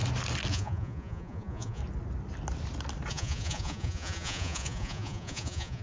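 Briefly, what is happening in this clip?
Large banana leaves being folded and creased around a food parcel.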